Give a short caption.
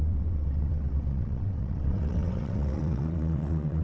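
Toyota pickup's 22R four-cylinder engine heard from inside the cab, running hard under race throttle.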